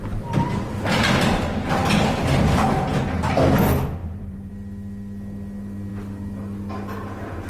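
Freight-passenger elevator's sliding doors rumbling shut, stopping with a bump about three and a half seconds in. A short high beep follows, then a steady low electric hum from the elevator's drive.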